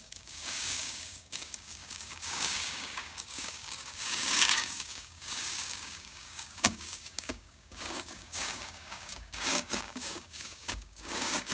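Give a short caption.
Soap-soaked, lathered sponges squeezed and rubbed by hand: irregular wet squelches and crackling of foam, with a few sharp clicks.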